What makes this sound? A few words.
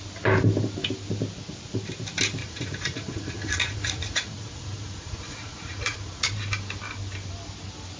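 screwdriver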